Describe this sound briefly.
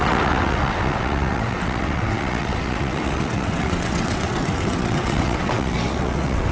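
Road traffic of heavy diesel trucks and motorcycles passing close by: a steady low engine drone with tyre and road noise, several pass-bys swelling and fading away.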